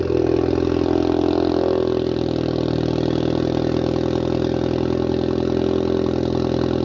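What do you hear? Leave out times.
Ford Focus ST's turbocharged 2.0-litre four-cylinder engine on a cold start, heard from behind at the tailpipe.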